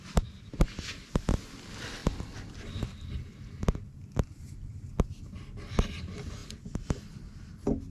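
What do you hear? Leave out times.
Irregular light clicks and knocks of metal parts being handled, a brake caliper and a brake hose fitting, over a low steady hum.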